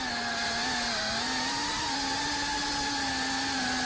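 FPV drone's electric motors and propellers whining loudly in fast flight, the pitch wavering with the throttle and stepping up a little about one and a half seconds in.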